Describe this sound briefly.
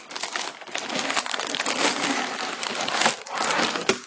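Unboxing handling: a cardboard box and paper booklet handled, and sealed plastic bags of LEGO bricks crinkling and rustling, in irregular bursts with short pauses.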